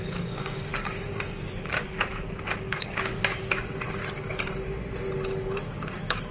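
Light, irregular metallic clicks and taps as a small metal attachment is screwed onto the threaded shaft of a dial-type push-pull force gauge and the gauge is handled.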